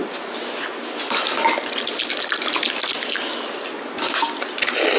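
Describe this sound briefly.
Chopsticks and spoons clinking against ceramic bowls and a plate during a meal of soba noodles in broth and kimbap: scattered light clicks.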